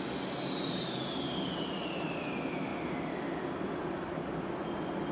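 Two-car JR electric local train pulling in slowly along a platform. Under its steady running rumble, a high whine falls smoothly in pitch for about three seconds as it slows. A brief high squeal comes near the end.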